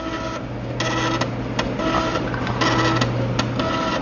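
NEC FD1231H 3.5-inch floppy disk drive reading a disk: its head stepper makes short pitched buzzing bursts roughly once a second, with a sharp click between them, over a steady low hum.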